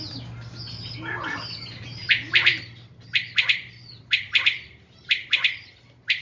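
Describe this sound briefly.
Small birds chirping quickly and repeatedly in high, short notes, with faint low cooing of caged pigeons underneath.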